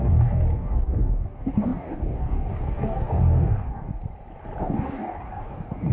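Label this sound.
underwater water noise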